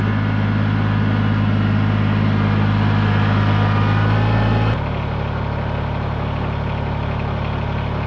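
Kubota BX2380 compact tractor's three-cylinder diesel engine running as the tractor drives up. About four and a half seconds in it drops to a slightly quieter, steady idle.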